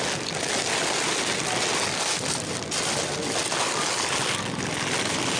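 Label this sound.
rustling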